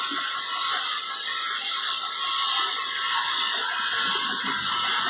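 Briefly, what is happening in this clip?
Electric grooming clipper running with a steady high whine while shaving a cocker spaniel's coat.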